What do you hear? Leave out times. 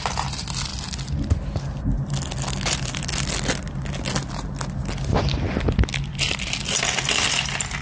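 Clear plastic packaging being crinkled and pulled, crackling irregularly throughout.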